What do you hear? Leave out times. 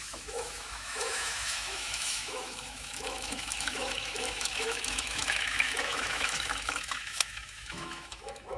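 Water poured into the dried-out, scorching water pan of a charcoal kettle grill, hissing and bubbling as it hits the burning drippings.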